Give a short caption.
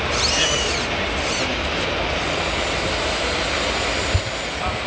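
Steady background din of a busy exhibition hall.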